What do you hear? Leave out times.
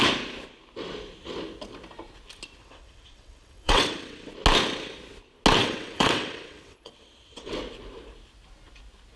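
Pistol shots fired through a practical-shooting course, about eighteen in all.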